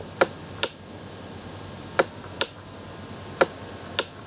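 Stylus tip clicking against a tablet as handwriting is drawn: six sharp clicks in three pairs, each pair about half a second apart, over a steady faint hiss.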